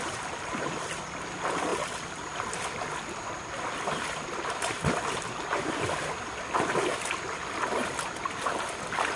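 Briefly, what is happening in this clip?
Water splashing as a person wades through a shallow stream.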